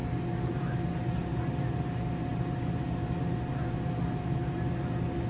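Steady low mechanical hum of a grocery store's refrigerated display cases, with a faint steady whine above it.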